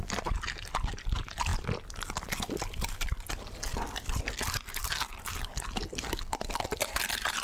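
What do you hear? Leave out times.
Border collie chewing and crunching raw food, a dense run of wet crunches and sharp clicks, including a whole egg eaten with its shell.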